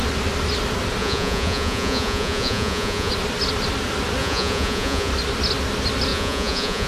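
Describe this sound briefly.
A swarm of honey bees buzzing steadily close to the microphone as the bees crawl across a board into a hive box.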